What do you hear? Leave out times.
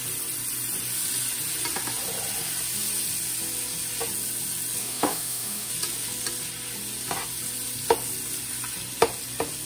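Thinly sliced ribeye steak with onions and mushrooms sizzling steadily in a large black pan while a black spatula stirs it. Many short, sharp knocks and scrapes of the spatula against the pan come through the sizzle.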